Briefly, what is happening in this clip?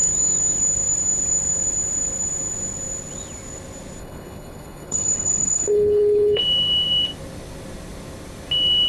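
Marantz PMD520 three-head cassette deck's auto-bias calibration tones.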